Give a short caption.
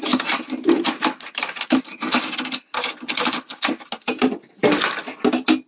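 Steel levers clicking and scraping against the metal spring pulley of a roller shutter as it is wound round to tension the new spring: a quick, irregular run of clicks and rattles broken by a few short pauses.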